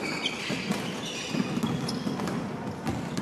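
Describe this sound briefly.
Basketballs bouncing on a hardwood gym floor, irregular knocks from several balls.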